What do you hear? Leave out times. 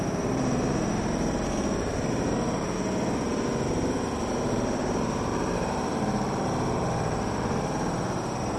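Steady background rumble, even and unbroken, with a thin high whine running through it.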